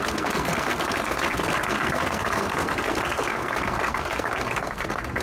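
Audience applauding: many hands clapping in a dense patter that cuts off abruptly near the end.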